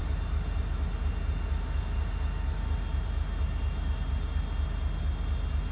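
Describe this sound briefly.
Norfolk Southern diesel-electric locomotive's engine running at low throttle, a steady low rumble with a fine pulsing beat.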